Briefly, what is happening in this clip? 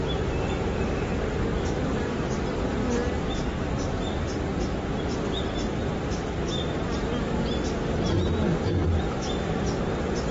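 Honeybees buzzing around their hive in a steady low hum.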